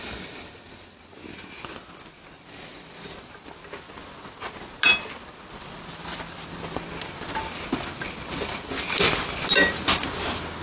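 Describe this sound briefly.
Small metallic clicks and taps of a brake pad being worked and hooked into a motorcycle's rear brake caliper, with quiet handling noise between. A few sharp clicks stand out.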